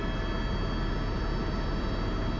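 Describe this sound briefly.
Tour helicopter in flight, heard from inside the cabin: a loud, steady rotor and turbine drone with several constant high whining tones.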